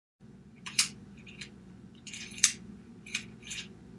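Plastic gearbox housing of a dishwasher diverter motor being pried open with a small tool: a run of sharp plastic clicks and snaps, the loudest about a second in and a little past halfway, over a low steady hum.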